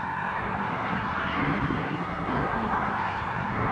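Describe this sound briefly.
Jet airliner's twin engines at takeoff power during the takeoff roll, heard from a distance as a steady rushing roar with a rough low rumble.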